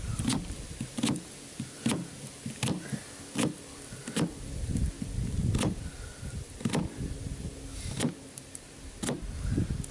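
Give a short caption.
Kitchen knife chopping an onion on a tabletop.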